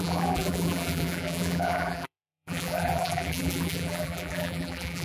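Water spraying from a handheld shower head onto a wet dog's coat and into a stainless-steel grooming tub, a steady hiss and splatter that cuts out for a moment a little over two seconds in.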